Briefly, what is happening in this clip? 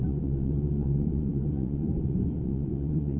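Steady airliner cabin noise from a window seat of an Airbus A320-family jet in flight: a constant deep rumble of engines and airflow that does not change.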